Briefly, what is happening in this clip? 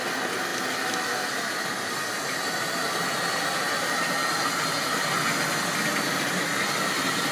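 Model railway goods train running on the track, its wheels rattling over the rails and the locomotive's small electric motor humming steadily.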